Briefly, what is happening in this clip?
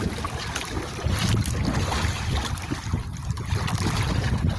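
Wind buffeting the microphone on a small outrigger boat at sea, an uneven low rumble under a hiss of wind and water, with scattered clicks and knocks from handling and the boat.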